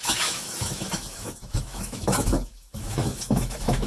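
Bubble wrap and plastic packaging crinkling and rustling as it is pulled away, with a few dull knocks from the guitar case and cardboard box being handled.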